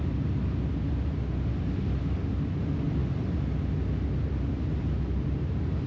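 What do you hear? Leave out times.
Ferry under way at steady speed: its engines give a low, steady rumble, mixed with the rush of the churning wake and wind.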